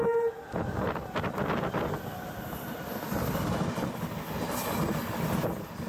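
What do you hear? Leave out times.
Irish Rail train horns sounding a series of short blasts at several different pitches.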